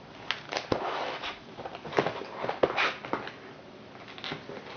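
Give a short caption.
Recipe binders being handled and their pages leafed through: plastic page protectors rustling and crinkling, with several sharp clicks and knocks scattered through.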